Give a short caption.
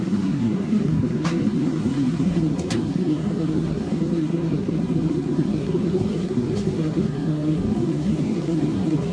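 Steady low roar of workshop equipment running without a break, with a few faint ticks scattered through it.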